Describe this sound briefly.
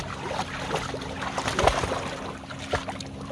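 Water splashing and sloshing irregularly as puppies play and wrestle in a pool, with a faint steady hum underneath.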